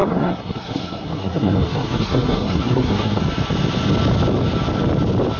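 Turkish Airlines Airbus A321neo's CFM LEAP-1A turbofan engines running at taxi power as the jet rolls past: a loud, steady engine rush with a thin high whine.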